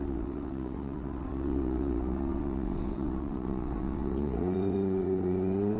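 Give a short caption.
Kawasaki Ninja H2's supercharged inline-four engine under way.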